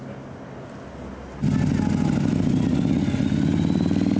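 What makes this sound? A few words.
motorcycle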